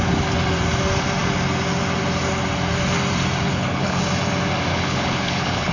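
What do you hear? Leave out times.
HUDDIG 1260c backhoe loader on Soucy rubber tracks driving through mud.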